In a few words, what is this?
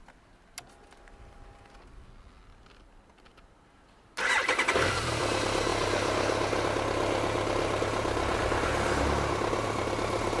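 motorcycle engine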